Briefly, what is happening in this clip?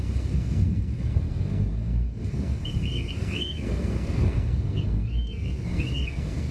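Storm wind buffeting the microphone over rain and choppy river water: a loud, steady rushing rumble.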